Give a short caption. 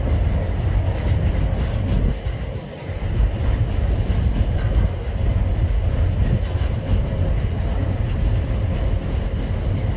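Double-stacked container wagons of a freight train rolling steadily across a bridge: a continuous low rumble with wheel clatter.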